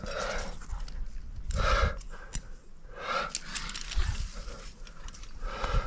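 A rock climber breathing hard, with heavy breaths about every second and a half while working up the route. Two sharp clicks, about two seconds in and near the end.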